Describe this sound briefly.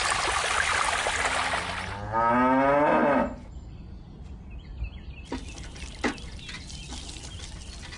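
Miniature hand pump worked by its lever, with repeated clicks and squeaks from the handle.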